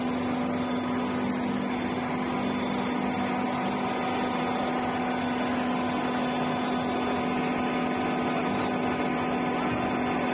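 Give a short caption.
Metal roofing sheet roll-forming machine running: a steady machine hum with several steady tones over a mechanical rumble.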